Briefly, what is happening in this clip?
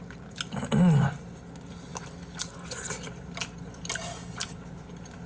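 Eating at a table: chewing, with scattered small clicks and taps of chopsticks against bowls.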